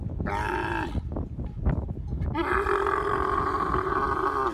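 Dromedary camel calling. There is a short call about half a second in, then one long, steady, level-pitched call from about two and a half seconds in that cuts off near the end.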